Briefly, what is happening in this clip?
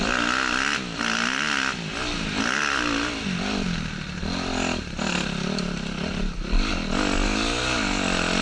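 Dirt bike engine revving up and down as the rider works the throttle on a rough wooded trail, heard from the rider's helmet.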